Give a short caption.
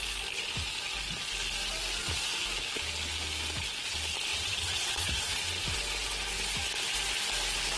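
Beef cubes searing in hot butter in a pot: a steady frying sizzle, with a few faint ticks as more pieces are laid in one at a time. The meat goes in slowly so the pot stays hot enough to sear rather than stew.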